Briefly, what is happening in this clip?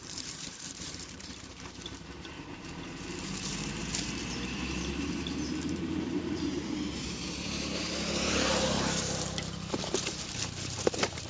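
Plastic bags and bubble wrap crinkling and crackling as a boxed siren horn is unpacked and handled, with many sharp irregular crackles.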